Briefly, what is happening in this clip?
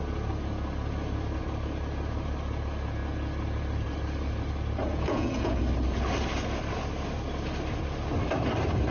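Mack LE front-loader garbage truck with a Curotto-Can cart arm, its diesel engine running steadily at a low idle-like hum.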